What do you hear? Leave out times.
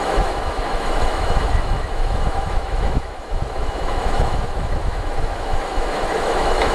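R32 subway car running along elevated track, heard from inside the front car: a steady rumble of wheels on rail with repeated clicks over rail joints and a thin high-pitched wheel squeal.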